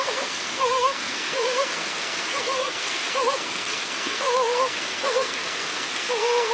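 A steady rush of flowing water. Over it, short warbling whistle-like notes wobble up and down in pitch about eight times, irregularly spaced.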